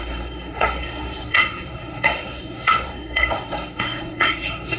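Wooden spoon tapping and scraping against a plate, about ten sharp taps at roughly one and a half a second, as diced butternut squash is knocked off into a skillet of penne.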